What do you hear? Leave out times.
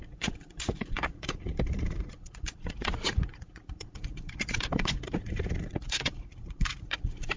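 Sped-up, rapid, irregular clicks and clatter of small plastic and metal Xbox Elite Series 2 controller parts and tools being handled as the components are moved into a new shell, over a faint steady hum.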